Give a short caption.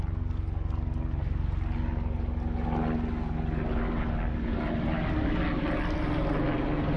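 An engine running steadily: a pitched drone over a heavy low rumble.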